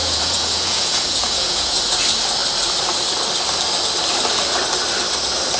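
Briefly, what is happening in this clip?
Live-steam garden-scale locomotive hissing steadily as it hauls a train of wagons, with faint ticks from the running gear.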